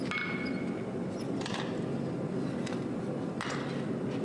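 A blacksmith's hammer strikes a red-hot hatchet blank on the anvil once, with a short metallic ring, followed by a few lighter knocks and clanks as the hammer is set down on the anvil and the blank is lifted in the tongs. A steady low roar runs underneath.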